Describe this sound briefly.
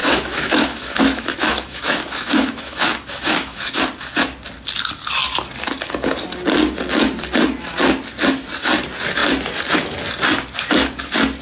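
Crushed ice being chewed close to the microphone.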